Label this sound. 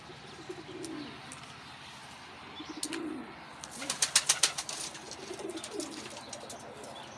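pigeon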